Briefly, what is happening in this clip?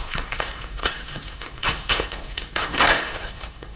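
A deck of tarot cards being shuffled by hand: a steady patter of card edges flicking and sliding.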